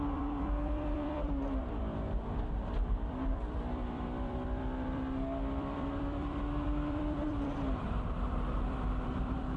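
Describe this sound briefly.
Honda roadster's engine pulling at high revs on a fast lap, heard from the open cockpit over wind and road noise. The note holds high for long stretches, sags briefly several times where the driver lifts or shifts for a corner, and climbs again.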